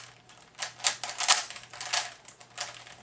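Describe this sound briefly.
Type A speed cube (a 3x3 puzzle) being turned fast in a timed speedsolve: runs of rapid plastic clicking and clacking broken by short pauses. A low thump comes as the solve starts and another as it ends.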